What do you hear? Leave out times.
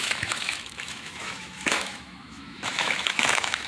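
Plastic bag and padded mailer crinkling and rustling as they are handled, in irregular bursts with small crackles.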